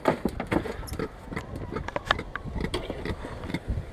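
A freshly gaffed crevalle jack and the gaff knocking against a boat's fiberglass deck and fish box as the fish is brought in: a scatter of irregular knocks and thumps, thickest in the first second, over a steady low rumble.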